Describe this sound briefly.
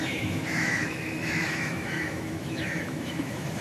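Crows cawing over and over, many short calls in quick runs, with a low steady hum underneath.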